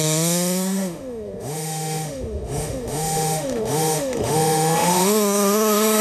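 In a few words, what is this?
RC car engine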